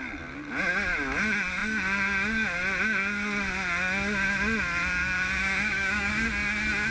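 Yamaha YZ125 two-stroke single-cylinder motocross engine, heard from the bike itself, revving up hard out of a corner about half a second in, then held at high revs with small rises and dips along a straight.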